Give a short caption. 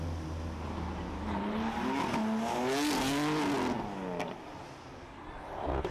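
A car engine revved hard as the car pulls away and passes. Its pitch climbs, drops and climbs again several times as the throttle is worked.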